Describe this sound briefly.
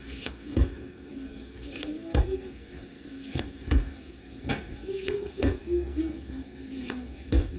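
Pokémon trading cards handled one at a time.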